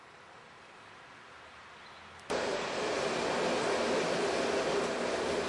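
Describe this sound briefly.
Water gushing and splashing.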